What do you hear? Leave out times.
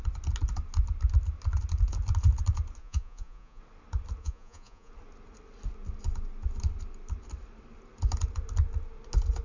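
Typing on a computer keyboard.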